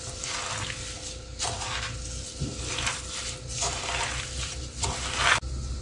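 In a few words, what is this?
meat kneading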